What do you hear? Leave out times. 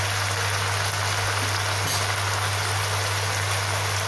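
Lamb liver and onions sizzling steadily in hot oil in a frying pan, with a few clicks of a metal spoon against the pan.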